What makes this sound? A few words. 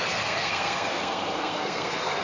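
train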